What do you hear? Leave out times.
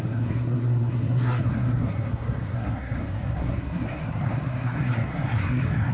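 Motor-vehicle noise, as of traffic going by, over a steady low hum.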